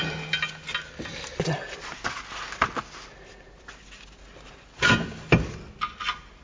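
Scattered metallic clinks and knocks from front suspension parts being worked on a VW Golf mk4: the CV axle's splines going into the new wheel-bearing hub, then a screwdriver levering the ball joint into line with the lower control arm's bolt holes. Two heavier knocks come about five seconds in.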